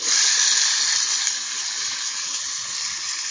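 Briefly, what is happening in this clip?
Native chicken pieces hitting hot oil in a wok of golden-browned garlic, ginger and onion, setting off a sudden sizzle.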